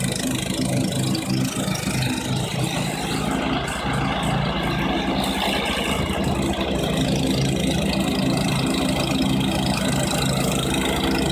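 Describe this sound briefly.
Honda HT-R3009 riding mower's engine running steadily while cutting grass.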